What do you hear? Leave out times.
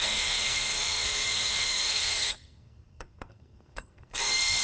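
Cordless electric screwdriver backing out the bolts that hold an LED spotlight's optic to its cast housing. It runs in about nine separate bursts of a steady whine.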